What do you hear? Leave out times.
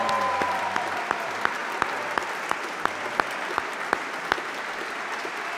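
Audience applauding.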